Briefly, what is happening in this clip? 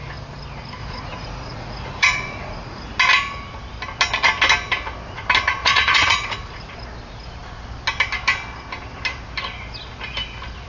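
Steel parts of a homemade solar-panel pole mount clinking and clanking as they are handled at the pivot.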